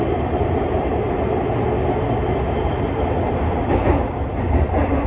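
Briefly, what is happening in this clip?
JNR 201 series electric train running, heard from the driver's cab.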